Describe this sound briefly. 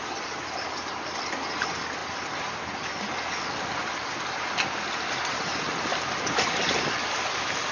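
Steady rushing noise of a large container barge under way on a canal: its engine and the water wash blend together and grow slowly louder as it draws near.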